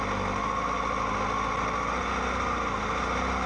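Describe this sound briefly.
Kawasaki ZX-6R's inline-four engine running at low revs as the bike rolls slowly, steady with small rises and dips in pitch.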